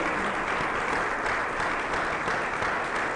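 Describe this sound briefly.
An audience applauding steadily, many hands clapping.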